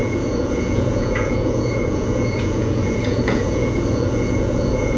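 Steady background hum and hiss of the room, with a faint high tone pulsing about twice a second and a couple of faint short ticks.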